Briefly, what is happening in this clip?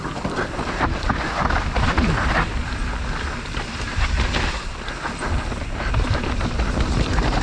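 Mountain bike ridden fast down a wet dirt trail: wind buffets the microphone over a constant low rumble of tyres on mud and leaves, with frequent small knocks and rattles from the bike over bumps.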